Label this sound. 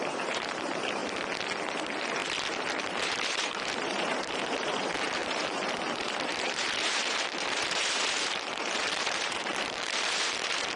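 wind noise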